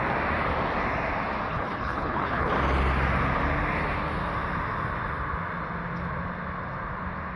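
Road traffic going by, with a car passing close and loudest about two and a half seconds in, its engine and tyre noise swelling and then fading.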